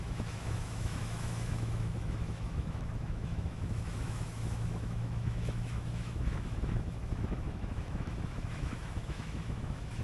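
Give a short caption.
Diesel locomotive running with a steady low engine hum that fades and comes back, under heavy wind rush on the microphone.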